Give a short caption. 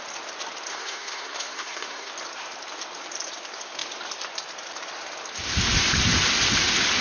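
Steady rain falling, a hiss full of fine raindrop patter.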